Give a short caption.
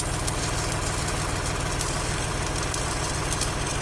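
Stick welding: a few short arc strikes.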